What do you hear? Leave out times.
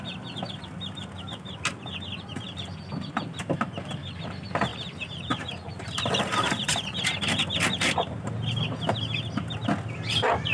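Young chicks peeping: many short, high-pitched calls repeated in quick runs, with a few sharp taps over a steady low hum.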